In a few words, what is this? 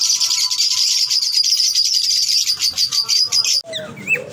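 lovebird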